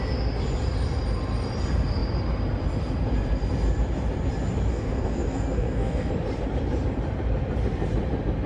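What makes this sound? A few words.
passenger train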